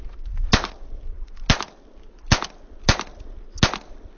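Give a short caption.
Pistol shots fired in steady succession.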